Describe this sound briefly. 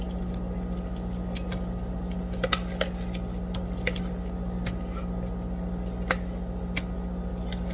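Soft squelches and light clicks as thick blended tuna paste is tipped and scraped out of a glass blender jug into a bowl, over a steady low hum.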